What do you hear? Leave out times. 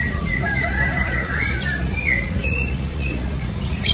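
Birds singing: drawn-out whistled notes that step up and down in pitch.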